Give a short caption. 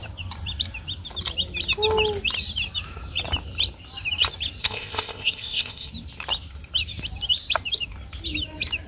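A group of young chicks peeping continuously: many short, high cheeps overlapping one another, with a few faint clicks among them.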